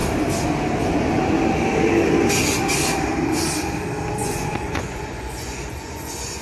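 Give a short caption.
A Koleje Śląskie electric multiple unit passenger train approaches with a steady high whine that grows louder.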